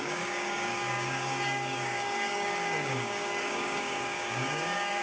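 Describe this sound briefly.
Router spindle on a CNC router running steadily with a high whine as it cuts a shallow pocket, with the dust collector drawing through the hose.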